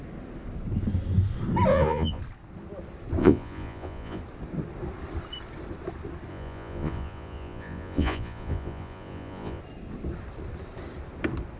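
Canoe being paddled: water swishing and sloshing along the hull, with a few sharp knocks of the paddle against the canoe, the loudest about three and seven and a half seconds in. A short wavering voice-like sound comes about one and a half seconds in.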